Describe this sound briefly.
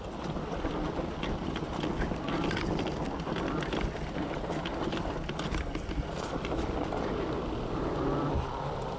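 Electric bike rolling over rough dry grass and dirt, its frame and handlebar fittings rattling and knocking over the bumps, with a steady rumble of tyres and wind.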